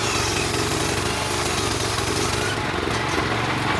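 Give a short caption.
Circular saw blade of a combination horizontal bandsaw sawmill ripping wooden planks, with the machine running steadily throughout. It cuts in three louder, higher-pitched bouts as boards are pushed through.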